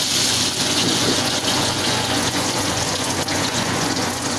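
Chopped shallots, garlic and red chillies sizzling in hot oil in a wok as they are stir-fried: a loud, steady, rain-like hiss with a faint low hum underneath.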